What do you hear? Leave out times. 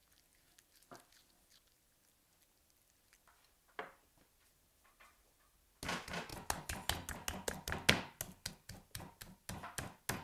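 Metal meat tenderizer mallet pounding a slab of raw beef on a wooden cutting board, flattening it.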